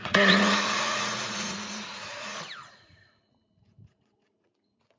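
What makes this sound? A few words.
mitre saw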